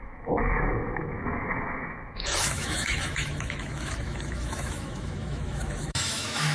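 A single sharp thwack less than half a second in, as a kick strikes the screw cap of a large plastic bottle and spins it off. A few lighter clicks and rustles follow.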